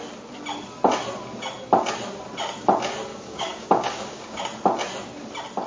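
Pottery wheel knocking at a steady pace, about once a second, while a small earthenware jug is thrown on it.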